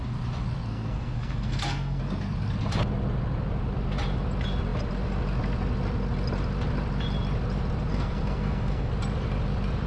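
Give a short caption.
Engine of a farm machine running steadily while pushing feed up to the cows along the feed alley.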